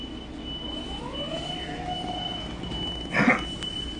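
Interior of a Long Island Rail Road passenger coach: a steady low running rumble with a thin high whine that keeps breaking off, as the train pulls into a station. A dog barks once about three and a half seconds in, the loudest sound.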